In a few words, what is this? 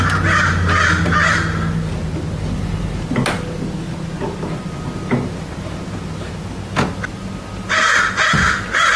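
bird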